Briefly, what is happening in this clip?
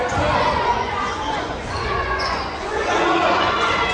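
Basketball dribbled on a hardwood gym floor during play, with players' and spectators' voices echoing in the large hall.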